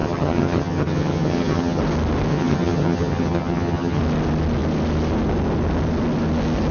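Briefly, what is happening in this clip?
An Arun-class lifeboat's twin diesel engines running loud and steady under way, with a rushing hiss over them that swells a few times.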